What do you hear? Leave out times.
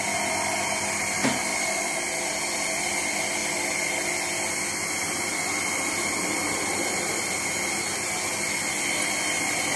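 Windshield wiper motor driving a Sherline lathe, running steadily with a whine while the lathe turns a copper rod.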